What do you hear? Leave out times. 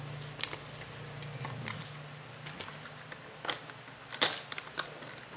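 Cardboard box and plastic wrapping being handled as a small router in a plastic bag is pulled out of its box: scattered clicks, scrapes and crinkles.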